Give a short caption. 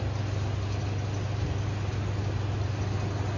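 Dexter commercial tumble dryer running, its drum turning with a steady low hum from the motor and blower.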